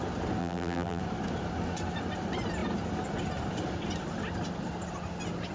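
Shonan Monorail cabin noise sped up three times: a steady running rumble with a constant hum.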